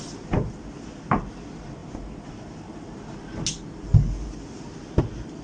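Hands setting down and arranging a cloth frock on a sheet-covered table: about five soft knocks and thumps, the loudest a dull thump a little past the middle.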